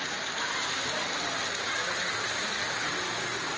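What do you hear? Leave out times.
Steady crowd hubbub: many voices blending into an even wash of noise, with no single voice standing out.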